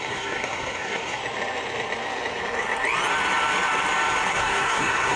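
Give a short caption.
KitchenAid Classic stand mixer running steadily, its flat beater creaming softened butter with agave syrup in a stainless steel bowl.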